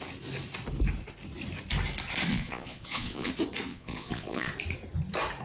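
A man speed-eating chicken biryani by hand: irregular wet chewing and mouth noises, with fingers scooping rice in a steel bowl.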